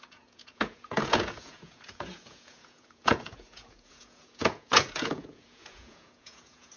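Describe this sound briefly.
A label printer, its cables and parts being packed back into a cardboard box: a string of separate knocks, thuds and scrapes of cardboard and plastic.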